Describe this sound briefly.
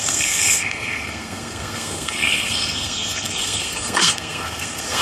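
Street cats crowding a plastic tub of food.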